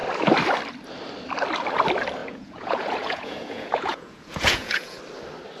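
Footsteps in wellington boots through wet, marshy bankside ground and grass, about five steps roughly a second apart, each a short squelching rustle.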